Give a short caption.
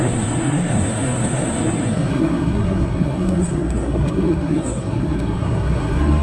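Car engine and road noise heard from inside the cabin while driving: a steady drone.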